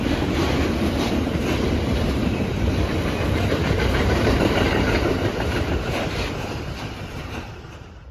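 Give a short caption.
Long container freight train passing close by: a steady rumble of wagon wheels on the rails with a rhythmic clickety-clack over the rail joints.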